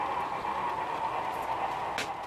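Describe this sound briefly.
Model freight train running on the layout behind a model UP 4-6-6-4 locomotive, a steady mechanical rolling noise that slowly fades as the locomotive draws away.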